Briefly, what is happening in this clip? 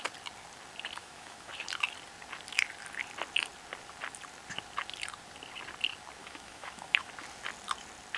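A toddler biting and chewing cooked corn on the cob, gnawing the kernels off the cob: irregular small crunches, smacks and mouth clicks.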